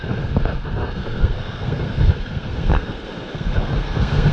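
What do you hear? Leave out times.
Wind rushing over the microphone with water churning and splashing as a stand-up paddleboard rides whitewater in to the beach.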